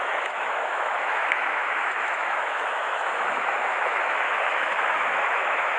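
Steady rush of stream water running high and pouring over a weir between pond sections.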